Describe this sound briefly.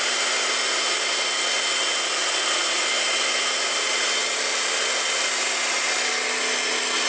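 Kärcher K2 electric pressure washer running steadily, its motor and pump whining over the hiss of the spray hitting a tiled floor. It is set to its lowest 'soft' pressure for spraying detergent.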